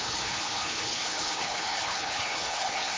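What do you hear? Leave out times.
Vertical panel saw's circular blade cutting through a sheet of 1-inch marine board.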